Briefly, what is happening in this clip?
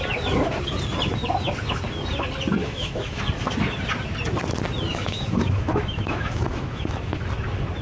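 Chickens clucking and chirping around a farmyard.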